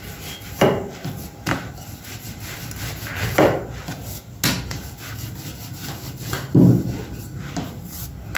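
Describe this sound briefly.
Rested maida dough kneaded by hand in a stainless-steel bowl.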